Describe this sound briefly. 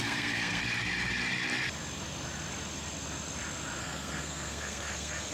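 Outdoor nature ambience: a steady high insect drone throughout.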